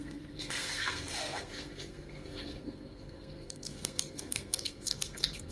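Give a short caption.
Metal spoon scooping and scraping raw beef meatball paste.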